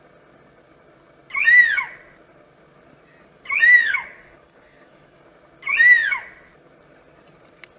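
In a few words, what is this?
animal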